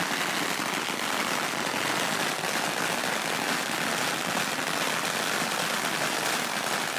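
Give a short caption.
Two long rolls of Chinese string firecrackers going off together: a dense, unbroken crackle of rapid small bangs.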